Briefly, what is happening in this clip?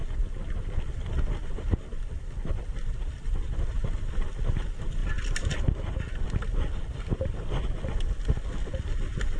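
Onboard sound of a mountain bike riding a dirt single track: wind buffeting the camera microphone over a steady rumble of tyres on the trail.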